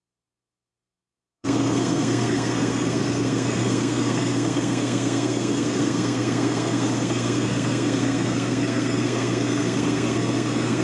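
Metal lathe running steadily, a constant machine hum with a strong low steady tone. It starts abruptly about one and a half seconds in.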